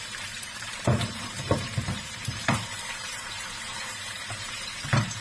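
Salmon pieces sizzling in oil in a non-stick frying pan, with a spatula knocking and scraping against the pan several times, the loudest knock about a second in.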